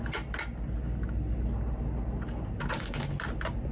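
Hard plastic clicking and knocking from a toothbrush sterilizer's hinged case as a toothbrush is pushed around inside to make it fit. Two sharp clicks come within the first second, then a quick flurry of clicks about three seconds in.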